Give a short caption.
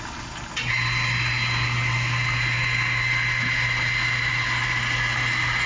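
Water rushing into a Midea front-load washing machine through its inlet valve and detergent drawer.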